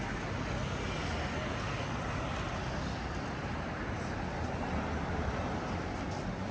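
City street traffic noise: a steady rumble of passing road vehicles, with people's voices mixed in.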